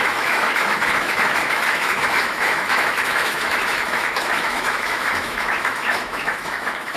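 Audience applauding, a dense, steady clatter of many hands clapping that tapers off near the end.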